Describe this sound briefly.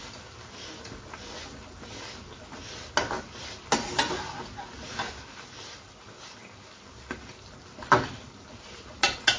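Metal spatula stirring thick chicken curry in an aluminium pan, with irregular scrapes and clinks against the pan. Underneath, the curry sizzles faintly as it cooks on the flame.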